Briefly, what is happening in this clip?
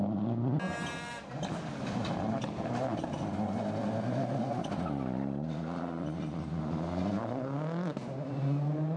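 Rally car engines revving hard at speed, the pitch climbing and dropping repeatedly as the drivers change gear and lift for corners.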